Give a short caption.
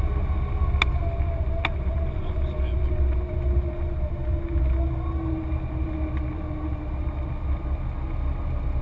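Cessna 182's piston engine idling and its propeller turning, heard inside the cockpit during the landing rollout and taxi, a steady low drone with some slowly sliding tones.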